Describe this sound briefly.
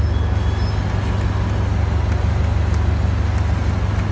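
Diesel engine of a DEMU (diesel-electric multiple unit) train running with a steady low drone.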